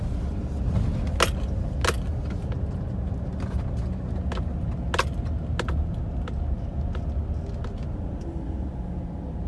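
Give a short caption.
Steady low rumble of a vehicle running, with a few sharp clicks.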